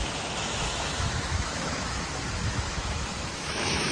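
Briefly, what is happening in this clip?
Small roadside waterfall.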